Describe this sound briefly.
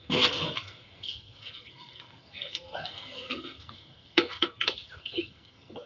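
Wooden budgie breeding box knocking and rattling against a metal window grille as it is worked loose and lifted down.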